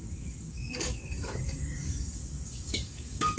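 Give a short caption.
Metal cooking pot and bowls clinking and knocking as boiled arrowroot is handled, about eight sharp knocks spread through, a couple of them ringing briefly.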